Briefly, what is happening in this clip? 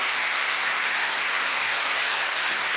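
A large concert audience applauding.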